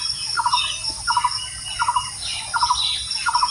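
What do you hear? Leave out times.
Birds calling.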